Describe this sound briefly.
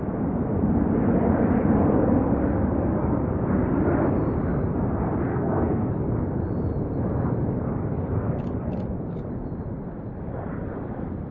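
Dassault Rafale C's twin Snecma M88 turbofans: a steady jet rumble that gradually fades as the fighter draws away.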